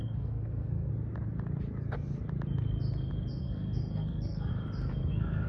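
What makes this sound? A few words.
bird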